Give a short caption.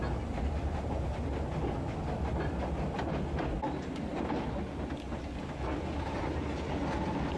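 O&K-built two-foot-gauge steam locomotive heard from its cab as it gets under way.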